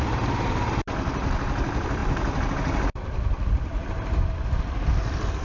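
A two-wheeler's engine running with road and wind noise while riding, heavy and rumbling, broken by three brief dropouts.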